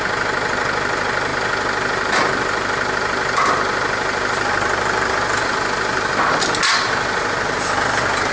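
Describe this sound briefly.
Compact tractor engine running steadily as its front loader lifts a corrugated metal culvert pipe off a trailer. Several sharp metallic clanks break in as the pipe shifts and knocks.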